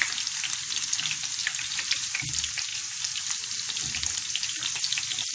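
Sliced onions frying in hot oil in a pan, a steady sizzle dotted with many small crackles and pops, with a slotted spoon stirring through them. The onions are still pale, early in frying toward light golden brown.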